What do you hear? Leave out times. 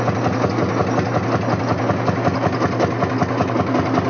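Lanz Bulldog 1506's single-cylinder two-stroke hot-bulb engine running steadily at idle with an even, rapid beat.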